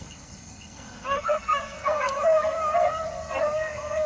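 A pack of rabbit hounds baying on a rabbit's scent line, several long drawn-out voices overlapping. The baying starts about a second in.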